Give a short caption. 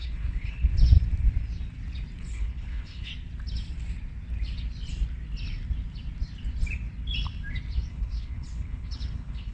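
Several small birds calling and chirping, with many short high notes throughout, over a steady low rumble.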